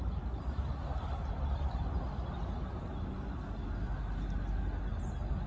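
Steady outdoor background noise with a low rumble, with no distinct events.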